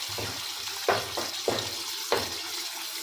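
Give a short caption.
Thick butter chicken curry sizzling in a steel pot with a steady hiss while a wooden spoon stirs in the butter, knocking against the pot several times.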